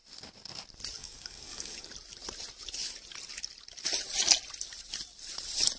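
Shallow water sloshing and splashing as someone steps through the muddy, grassy margin of a pond. There is a louder swell about a second in, then scattered small splashes and trickles.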